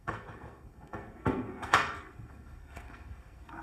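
A series of sharp knocks and clicks from handling a 6.5 Grendel rifle and its suppressor at the bench, the loudest about two seconds in.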